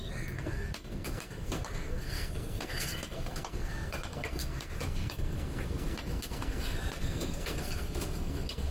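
Heavy fish-cutting knife chopping a fish fillet into cubes on a wooden log chopping block: a quick, uneven run of sharp knocks, about two to three a second, over a steady low rumble.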